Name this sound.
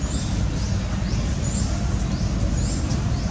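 bird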